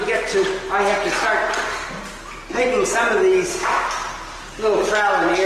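A man's voice in four short phrases, each about a second long, with no clear words.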